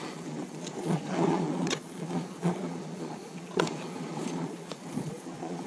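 Handling noise as a caught bass is held and unhooked in a plastic kayak: a handful of scattered clicks and knocks over a steady rustling hiss.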